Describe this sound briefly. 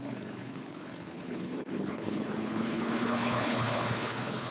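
Motorcycles riding past one after another, their engines growing louder as they approach.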